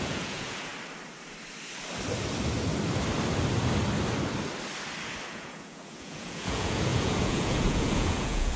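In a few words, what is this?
surf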